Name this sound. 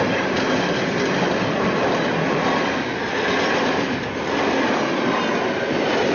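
freight train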